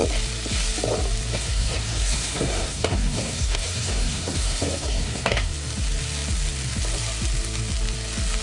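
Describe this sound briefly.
Tempering for lemon rice sizzling steadily in hot oil in a steel kadai, while a ladle stirs and scrapes the pan in short, irregular strokes.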